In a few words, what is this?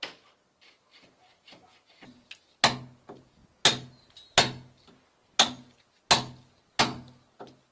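hammer and chisel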